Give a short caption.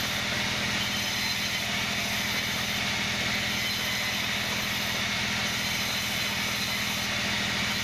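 Sawmill band saw running steadily as kenanga wood is fed through it and ripped into strips: a constant machine drone with a low hum, unchanged throughout.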